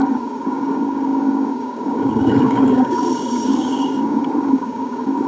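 Scuba diver breathing through a regulator underwater: a surge of exhaled bubbles about two seconds in, then the hiss of an inhale for about a second, over a steady hum.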